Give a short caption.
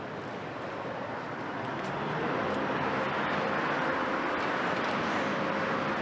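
Volvo EC700B long-reach demolition excavator with its Volvo D16E diesel engine and hydraulics running steadily.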